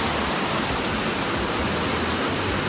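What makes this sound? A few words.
stream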